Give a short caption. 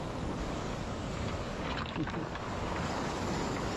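Surf washing onto a beach of rounded cobbles, with wind rushing over the microphone. Faint clacks of stones underfoot come now and then.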